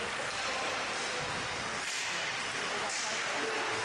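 Ice hockey rink ambience during play: indistinct chatter from spectators over a steady hiss, with a couple of brief skate scrapes on the ice about two and three seconds in.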